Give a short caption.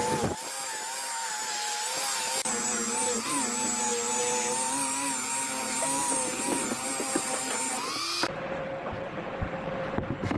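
Handheld angle grinder with a sanding disc sanding a curved wooden table leg, its motor whine wavering up and down in pitch as the disc is pressed into the wood.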